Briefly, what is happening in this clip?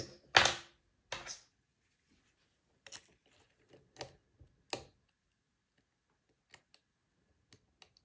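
Small irregular metallic clicks and taps of a lock pick and tension wrench working the pin stack of a Versa six-pin euro cylinder lock.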